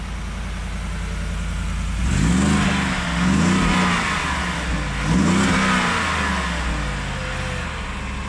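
Shelby Super Snake Sport F-150's V8 idling through its side-exit dual exhaust, then revved three times, about two and a half, three and a half and five and a half seconds in, each rev rising and falling back to idle.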